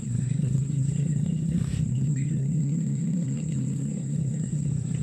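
Small boat engine running steadily at low revs, a constant low drone.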